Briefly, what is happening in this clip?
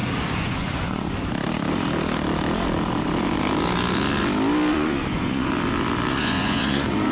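Motocross dirt bike engine, loud, revving up and dropping back again and again as the bike is ridden through the gears and over the track.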